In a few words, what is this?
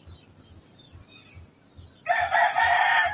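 rooster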